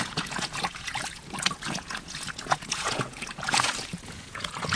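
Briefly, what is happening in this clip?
Water splashing and sloshing in irregular bursts as raw pig lungs are washed by hand in lake water.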